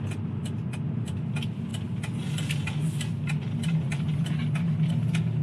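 Car engine running steadily at low revs, heard from inside the cabin, with light clicks repeating through it.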